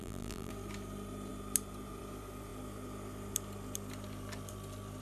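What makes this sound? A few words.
sewing machine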